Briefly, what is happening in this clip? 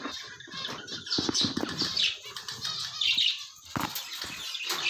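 Caged finches flapping their wings and chirping: quick fluttering and short high cheeps, with scattered sharp clicks throughout.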